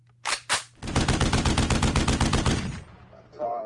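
Gunfire: two single shots a quarter second apart, then a rapid automatic burst of about ten rounds a second lasting about two seconds.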